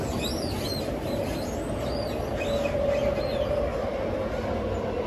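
Shanghai Metro Line 1 train running along the track, heard from inside the carriage: a steady rumble with a humming tone and a few short, high squeals in the first couple of seconds.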